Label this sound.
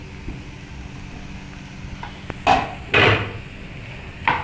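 spatula stirring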